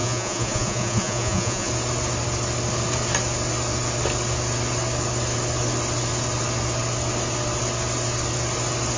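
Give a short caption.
Steady mechanical hum with a few light clicks of small carburetor linkage parts being handled.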